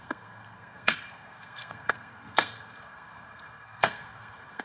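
Four sharp, irregular chopping strikes with a few lighter knocks between.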